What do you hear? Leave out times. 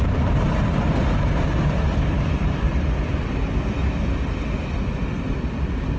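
Train horn sounding a short blast.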